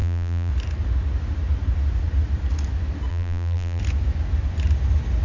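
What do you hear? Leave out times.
Steady low rumble of an approaching freight train's diesel-electric locomotives, with a few light clicks scattered through it.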